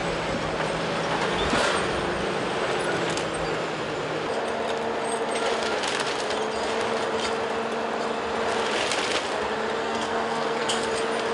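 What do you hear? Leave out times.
Ponsse Elephant King forwarder running.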